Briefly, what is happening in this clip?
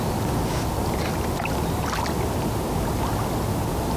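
Eurasian otter surfacing in a slow river: a few faint, short splashes and drips of displaced water.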